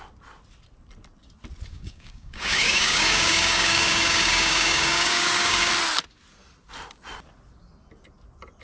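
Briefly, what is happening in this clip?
Cordless drill boring bolt holes through the wooden stem and apron of a dinghy's backbone with a long drill bit, finishing holes already partly drilled.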